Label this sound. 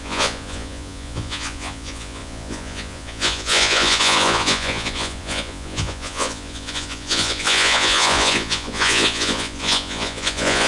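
card pack wrapper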